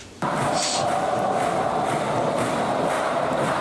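Large stadium crowd of football supporters chanting and cheering together, cutting in abruptly about half a second in and then holding steady.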